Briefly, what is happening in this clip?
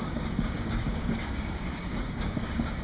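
Container flat wagons of a long freight train rolling past close by: a steady rumble of steel wheels on rail, with a continuous run of fine clicks and clacks from the wheels over the rail joints.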